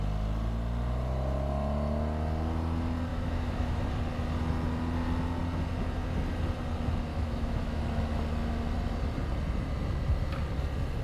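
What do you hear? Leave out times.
Motorcycle engine running under way, pulling steadily.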